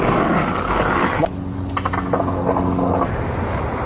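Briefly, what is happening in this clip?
Skateboard wheels rolling over rough concrete, with several sharp clacks of the board hitting the ground.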